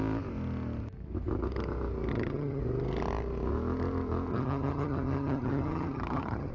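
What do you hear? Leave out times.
Yamaha Ténéré 700's parallel-twin engine running under load off-road, its pitch rising and falling again and again as the throttle opens and closes.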